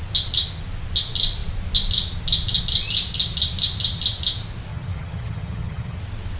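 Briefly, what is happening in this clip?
Outdoor field ambience: a steady low rumble under a constant high-pitched insect buzz.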